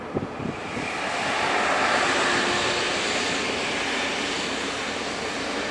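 BR 628 diesel multiple unit pulling out, a rushing engine and running noise that swells to a peak about two seconds in and then slowly fades.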